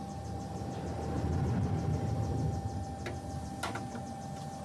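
Steel bolt and nuts being handled and set upright on a steel plate, with three short sharp metal clicks in the second half, the last the loudest.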